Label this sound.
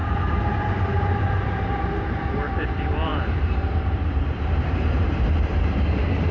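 freight train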